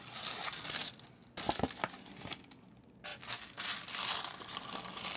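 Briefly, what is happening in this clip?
A thin silver foil-transfer sheet crinkling, with cardstock and paper rustling as they are handled, in irregular bursts with two short pauses.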